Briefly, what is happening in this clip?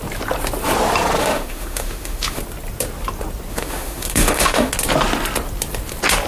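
Dishes and a pan being handled.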